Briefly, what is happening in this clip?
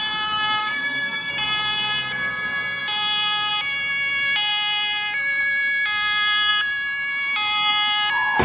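German ambulance two-tone siren (Martinshorn) alternating steadily between a high and a low note.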